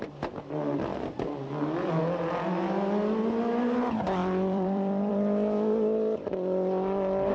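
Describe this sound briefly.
Toyota Celica GT-Four ST185 rally car's turbocharged 2.0-litre four-cylinder engine driven flat out on a stage: the revs climb again and again and fall back through gear changes, with a few brief lifts off the throttle.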